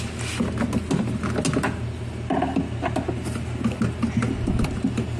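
Irregular small clicks and ticks of a hand screwdriver working screws out of the plastic rear cover panel in a no-frost fridge's freezer compartment, over a low steady hum.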